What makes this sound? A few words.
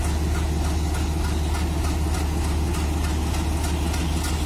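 diesel locomotive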